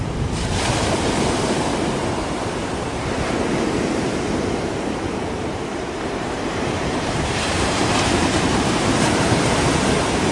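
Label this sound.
wind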